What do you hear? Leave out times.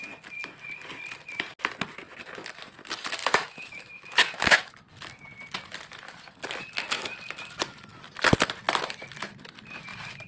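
Plastic stretch-wrap packaging crinkling and rustling as it is cut with scissors and torn open by hand, with many short sharp snips and snaps. A thin high squeal comes and goes several times.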